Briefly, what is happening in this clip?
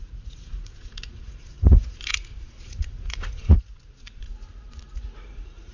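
Lá giang leaves being picked off their vine stems by hand into a plastic basket: light rustling and small snapping clicks.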